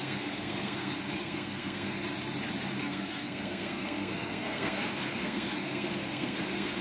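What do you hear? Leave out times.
Machinery of a PET bottle recycling and washing line running: a steady, unchanging mechanical drone from the motor-driven crusher, conveyors and wash tank.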